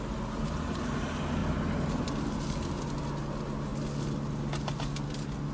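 Steady low hum of a car's idling engine, heard inside the cabin, with a few faint clicks of a seasoning shaker being shaken over fried fish about halfway through.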